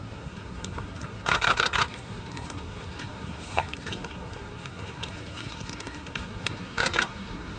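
Dog chewing and gnawing a chunk of raw wild boar meat: two short bursts of wet, crackly chewing, one about a second in and one near the end, with faint clicks of the jaws between, over a steady low background rumble.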